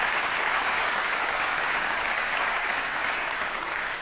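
Large audience clapping, a dense sustained applause that begins to die down near the end.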